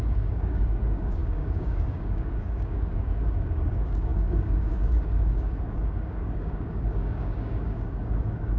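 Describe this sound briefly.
Steady low rumble of a car driving along a road, heard from inside the cabin.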